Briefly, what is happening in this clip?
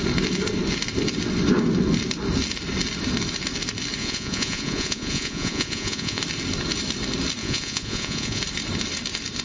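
MIG welding arc crackling and sizzling continuously while a vertical-down (descending) weld bead is run.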